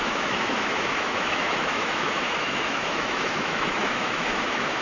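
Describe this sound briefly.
A flooded river of muddy brown water rushing past steadily, a continuous full-bodied roar of fast-flowing water swollen by the flood.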